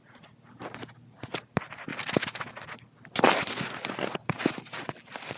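Scattered clicks and rustling: finger taps and handling noise from a phone picked up close by its own microphone.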